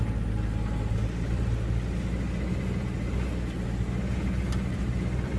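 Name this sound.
jeep engine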